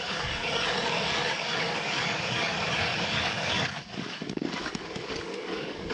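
Petrol motor ice auger running while drilling through lake ice, loud and steady for about four seconds, then easing off.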